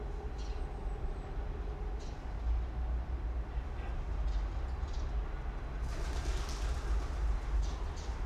Cluj-Napoca, centre, backyard - Cluj-courtyard-ambient
Sound of the morning city center from the courtyard of Casa Municipala de Cultura